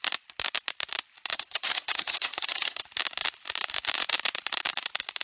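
A multi-tube ground fountain firework from Phantom Fireworks spraying, with a steady hiss and dense, rapid crackling.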